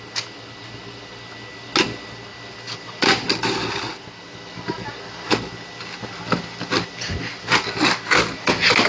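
Skateboard knocking and clattering on concrete steps and brick pavers: a few scattered single knocks, then a quick run of knocks and rolling clatter near the end as the board comes off a step.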